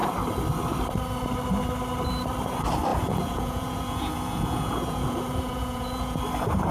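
A steady motor hum made of several even tones, with a few faint clicks and knocks about two and a half seconds in and near the end.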